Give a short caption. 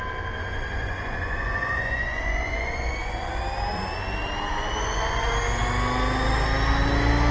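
Radio-controlled helicopter spooling up on the ground, its motor and rotor whine climbing steadily in pitch.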